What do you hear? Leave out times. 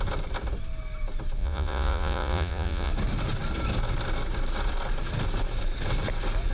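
Zierer Force Zero family roller coaster train running along its steel track, its wheels rumbling and rattling continuously, heard from aboard the train with heavy low wind noise on the microphone.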